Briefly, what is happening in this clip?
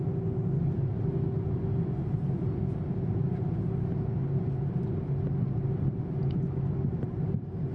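Steady cabin hum of an Airbus A330-300 taxiing, heard from a window seat over the wing, with a few low tones held throughout. The aircraft has Rolls-Royce Trent 700 engines.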